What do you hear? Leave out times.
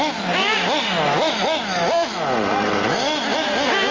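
Several nitro RC cars' small two-stroke glow engines revving hard, their pitch rising and falling again and again as they race over a dirt track, with the sounds of more than one car overlapping.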